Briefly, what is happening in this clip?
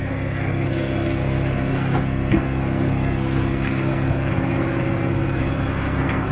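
A steady low machine hum, with a few soft knocks as butter-rich shortbread dough is pressed and kneaded by hand on a worktop.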